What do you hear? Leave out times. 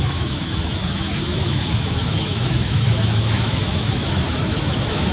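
Steady high-pitched insect chorus from the forest canopy, with a steady low rumble underneath.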